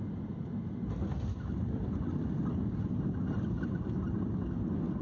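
Airliner cabin noise during the landing roll: a loud, steady low rumble of the wheels on the runway and the engines, growing heavier about a second in.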